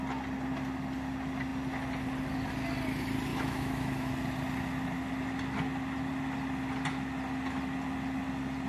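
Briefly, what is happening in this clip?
Komatsu PC35 mini excavator's diesel engine running steadily under working load as it digs and moves soil.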